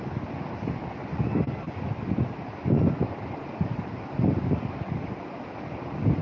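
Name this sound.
wind noise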